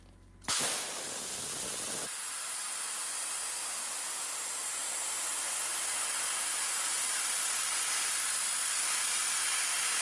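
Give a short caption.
Dry-ice blasting nozzle firing 3 mm dry-ice pellets in compressed air at a wooden beam, a loud steady hiss.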